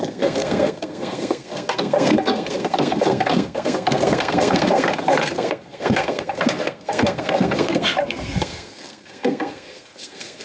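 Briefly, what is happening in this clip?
Dense metallic clicking, knocking and scraping of hand tools and suspension parts as a car's front shock absorber strut is worked loose from its mounts.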